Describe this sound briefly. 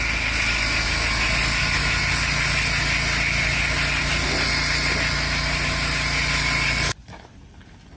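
An engine running steadily at idle, a constant hum.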